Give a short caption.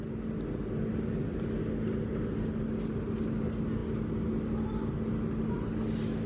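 A running engine's steady drone with a held hum.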